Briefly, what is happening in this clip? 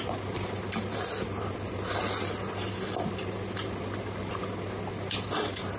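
Close-miked wet chewing and lip smacking of a mouthful of pork and rice, mixed with the squish of fingers kneading curried rice. It comes as many irregular small clicks and smacks over a steady low hum.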